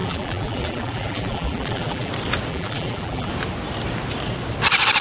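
Airsoft flak gun, a tripod-mounted electric airsoft gun, opening up with a loud full-auto burst of rapid clicks near the end, after a few seconds of faint scattered ticks.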